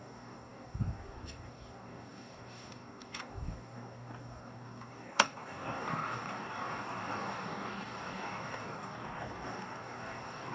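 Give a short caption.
HO scale model freight train running on sectional track behind a 1960s-built 0-6-0 steam switcher model: cars rolling and clattering over rail joints and turnouts, with a steady hum underneath and several sharp clicks.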